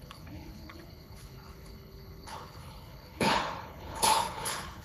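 Plastic CD lid and housing of an Aiwa portable stereo being handled and fitted together. A few light clicks come first, then two short, louder plastic scrapes about three and four seconds in.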